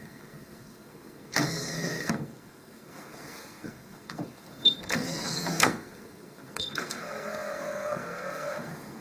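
Motorized faceplate and disc mechanism of a Sony MEX-5Di car CD head unit whirring in three short runs: one about one and a half seconds in, a rising whine around five seconds with a sharp click at its start, and a longer, steadier hum from about seven to nine seconds.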